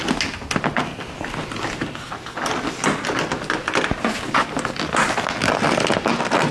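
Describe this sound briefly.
Rustling and crinkling of a convertible boot being handled and pressed down, with many small clicks as its edge clips are pushed over the body trim.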